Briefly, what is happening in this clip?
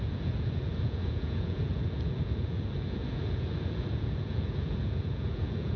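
Steady cabin noise inside an Embraer ERJ-175 on final approach: the rush of air over the fuselage and the hum of its twin GE CF34 turbofan engines, with a thin high whine held throughout.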